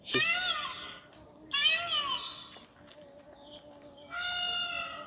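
Indian peafowl calls: two short loud calls that rise and fall in pitch, about a third of a second and just under two seconds in, then a longer call held at one pitch near the end.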